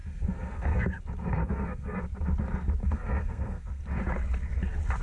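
Wind buffeting a GoPro's microphone: a heavy, continuous low rumble that surges unevenly.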